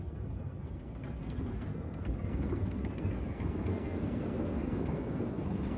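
Train running: a steady low rumble that grows louder as it goes.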